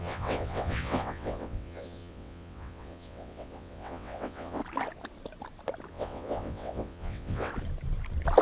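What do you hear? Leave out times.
A Belgian Malinois wading in shallow lake water, its legs splashing and sloshing irregularly.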